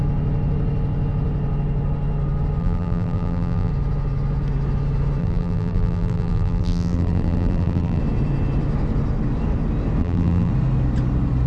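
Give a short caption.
International ProStar semi-truck's diesel engine running steadily as the truck drives.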